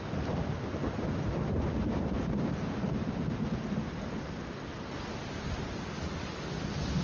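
Steady heavy rain with a low, rolling rumble of thunder, strongest in the first half.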